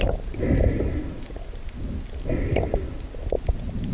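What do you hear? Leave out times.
Underwater sound heard by a submerged camera.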